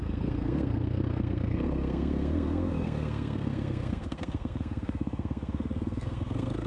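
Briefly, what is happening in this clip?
2023 Husqvarna FX350's single-cylinder four-stroke engine running as the dirt bike is ridden, its note rising and falling with the throttle, with a couple of brief dips.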